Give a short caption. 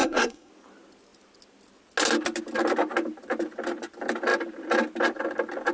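Small metal hardware (nuts, bolts and ball bearings on a steel shaft) clinking and rattling as it is handled on a sheet-metal surface, in bursts with pauses.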